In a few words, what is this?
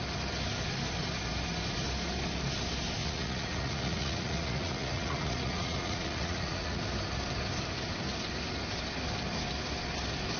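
wood lathe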